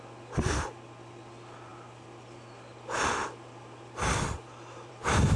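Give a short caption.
Five short puffs of breath hitting the microphone.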